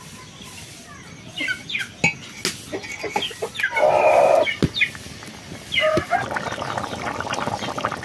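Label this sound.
bubbling curry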